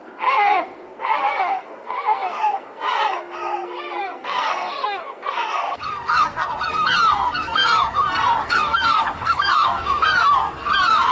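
Large gulls calling: a run of repeated cries that rise and fall in pitch. A second recording takes over about five and a half seconds in, with louder, faster calls over a faint low background noise.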